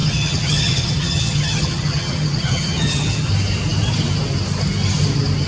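Outdoor ambience: faint, scattered bird chirps over a steady low hum.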